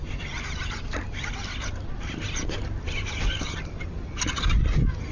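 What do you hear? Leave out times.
Water splashing and sloshing at the surface beside the boat, in several short bursts, as a fish thrashes on the line.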